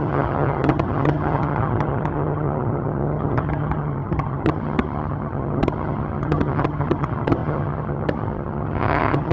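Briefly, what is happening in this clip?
Fireworks display: aerial shells bursting in a dense barrage of bangs over constant crackling.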